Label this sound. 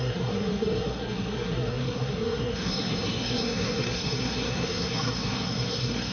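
table saw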